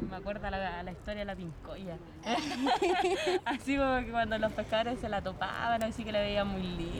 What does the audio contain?
Speech > Solo speech
LA HISTORIA DE LA PINCOYA TERRAPOLIS
Vocal sound of a woman explaining a exert of the Chilean legend of 'Pincoya', a woman coming from the sea. Recorded in Quintero, province of Valparaiso.
legend, Chile, America, pincoya, Vaparaiso, field, South, recording